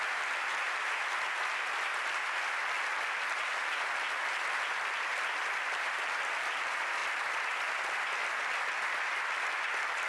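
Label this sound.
applause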